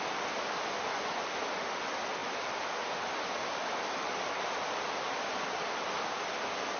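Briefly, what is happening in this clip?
Heavy monsoon rain pouring down, a dense steady hiss that neither rises nor falls.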